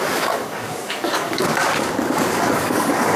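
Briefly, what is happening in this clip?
A large cardboard appliance box being handled and turned over on a counter: cardboard scraping and rustling, broken by several knocks and thumps.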